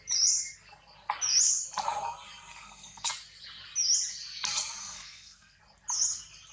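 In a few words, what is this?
bird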